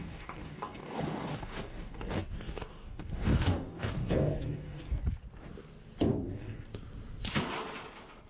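Junk in a dumpster being shifted by hand, a metal wire grid frame among cardboard boxes: rustling and scraping with several sharp clattering knocks.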